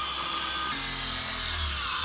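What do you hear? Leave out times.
DeWalt circular saw running at full speed and cutting through a pine rafter board.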